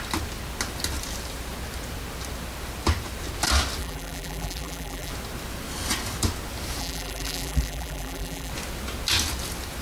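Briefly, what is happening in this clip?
Cardboard shipping box being slit and opened along its packing tape.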